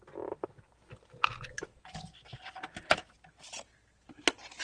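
Kraft cardstock from a hanging file folder rustling and crinkling as pieces are handled and shifted, with a few sharp clicks and taps, the loudest about three seconds in.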